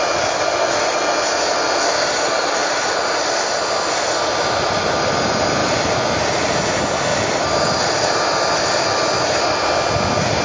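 Round-knife cloth cutting machine running steadily, its motor whining, while the built-in sharpening stone is held against the spinning circular blade to sharpen it.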